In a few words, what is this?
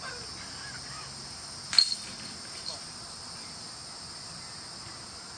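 insects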